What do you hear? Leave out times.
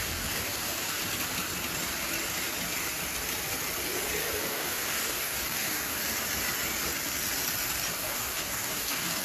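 Märklin HO model trains rolling over the layout's track: a steady, even rattling of small wheels on the rails.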